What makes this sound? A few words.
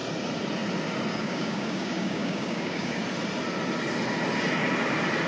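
jet engine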